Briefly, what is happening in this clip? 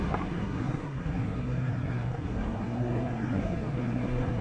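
BMW S1000RR's inline-four engine through an Akrapovic full-system exhaust, heard from the rider's seat.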